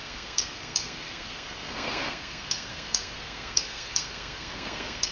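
Computer mouse clicking, about nine sharp single clicks at uneven intervals while a gradient fill is adjusted in Illustrator.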